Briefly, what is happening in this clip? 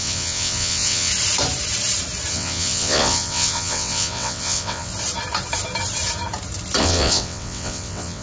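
Egg noodles sizzling and being tossed and stirred in a hot nonstick wok, with a steady frying hiss and the utensil scraping and tapping against the pan.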